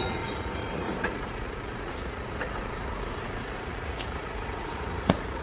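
Mechanical bell of a railway level crossing strikes twice right at the start and then stops as the barriers come down. A car engine idles low in the background, and two sharp clicks come near the end.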